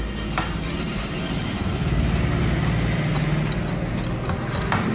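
Fingers pressing and rolling a crushed cornflake and breadcrumb coating onto a frozen ice cream ball, a soft crunching and rustling. Two sharp clicks come through, one about half a second in and one near the end.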